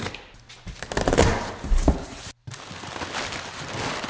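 Cardboard shipping box being opened: the tail of a knife slitting the packing tape, two thumps as the box is handled, then a steady rustling of crinkled kraft-paper packing being moved by hand.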